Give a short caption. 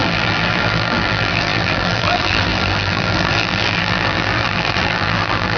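Handheld shower head spraying water steadily onto a puppy's fur and the bathtub floor, with a low steady hum underneath.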